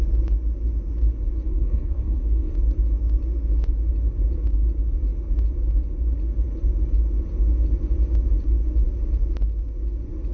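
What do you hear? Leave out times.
Steady low wind rumble buffeting a GoPro Hero4 Session's microphone as the bicycle rides along, with occasional sharp clicks.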